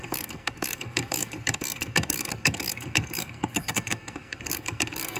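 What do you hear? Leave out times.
10 mm ratcheting ring spanner clicking rapidly and steadily as it turns the brake pedal adjuster bolt, tightening it to take up the pedal's free play.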